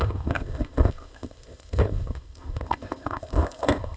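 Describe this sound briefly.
Muffled underwater noise heard through an action camera's waterproof housing: a steady low rumble of water movement with scattered knocks and scrapes.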